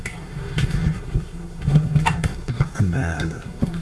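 Scattered light clicks and scrapes of small plastic and metal parts being handled and fitted together on a cassette deck mechanism during reassembly, over a steady low hum.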